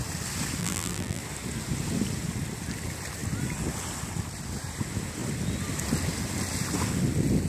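Small sea waves washing over a rocky, pebbly shore, with wind buffeting the microphone; a little louder near the end.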